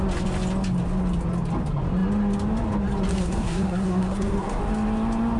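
Peugeot 106 rally car's engine pulling hard at high revs, heard from inside the cabin; about two seconds in its pitch sags and jumps back up at a gear change. Tyre and road noise runs underneath.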